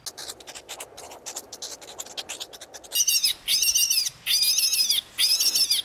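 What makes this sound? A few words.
meerkat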